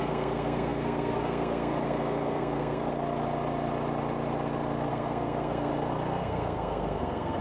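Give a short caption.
Woodland Mills portable bandsaw mill running steadily, its gasoline engine driving the band blade through a log.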